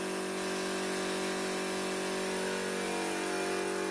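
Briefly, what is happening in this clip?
A machine's motor running loudly at a steady pitch.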